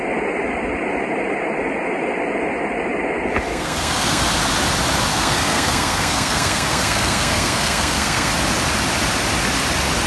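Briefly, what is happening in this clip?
Mountain creek rushing and cascading over granite slabs and rocks, a steady roar of water.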